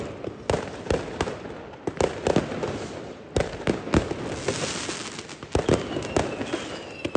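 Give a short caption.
Many fireworks going off at once: a constant run of sharp bangs and crackles, with repeated short whistles that fall in pitch.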